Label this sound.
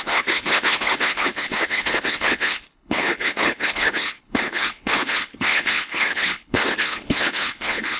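sandpaper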